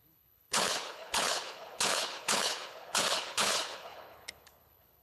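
A 9mm Glock 34 pistol fired six times in a quick string about half a second apart, starting about half a second in, each shot followed by a short ring of echo. A light click comes in the pause near the end.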